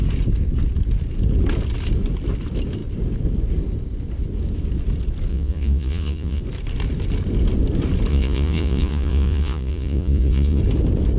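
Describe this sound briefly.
Mountain bike rolling fast down a bumpy dirt and grass trail: a steady low rumble with many quick knocks and rattles as the wheels hit bumps.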